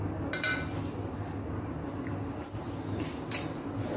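A few short clicks and clinks of plates, glass and food being handled at a table, the sharpest near the end, over a steady low hum.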